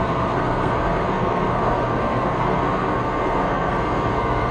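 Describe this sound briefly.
John Deere 6230 Premium tractor's engine and turbocharger running steadily under way, heard from inside the cab, with the variable-geometry turbo control switched off.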